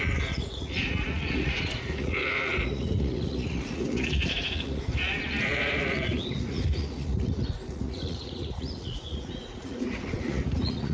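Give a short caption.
Zwartbles sheep bleating.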